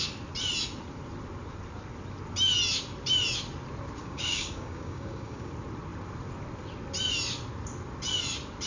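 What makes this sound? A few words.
bird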